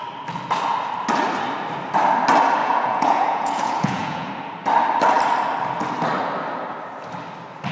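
Racquetball rally: the rubber ball smacking off racquets, the walls and the floor in a quick, irregular run of sharp hits, each ringing on in the enclosed court.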